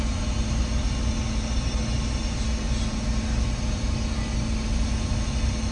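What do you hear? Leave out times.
Steady machine hum with a low rumble, unbroken throughout.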